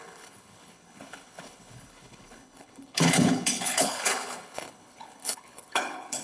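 Dishes and bowls knocking and clattering as they are washed at a kitchen sink: a few faint knocks at first, then a burst of clatter about three seconds in and another near the end.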